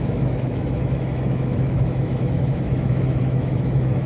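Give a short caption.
Steady engine hum and tyre noise heard from inside a moving vehicle.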